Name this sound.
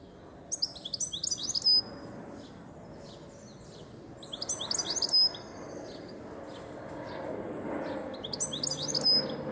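goldfinch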